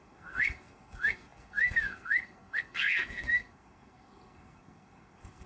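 Cockatiel giving a run of about six short rising whistled chirps over some three seconds, the last one louder and harsher.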